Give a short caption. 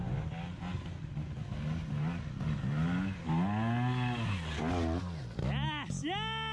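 Trials motorcycle engine revved up and down in pitch several times.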